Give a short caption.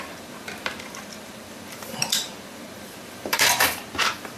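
Needle-nose pliers and stiff antenna wire being handled on a desk.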